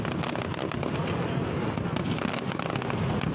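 Fireworks display: a dense, continuous run of crackling, popping and bangs as many aerial shells burst one after another, with no break.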